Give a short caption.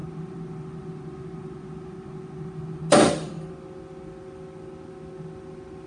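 A tensile test specimen fracturing in an Instron universal testing machine.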